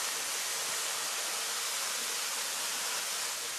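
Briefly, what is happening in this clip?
Shiratama Falls: a steady, even rush of falling water close by.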